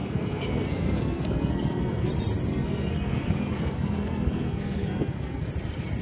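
Steady wind noise on the microphone of a moving bicycle, over the engines of scooters and motorbikes running close by in traffic, with an engine hum standing out in the middle.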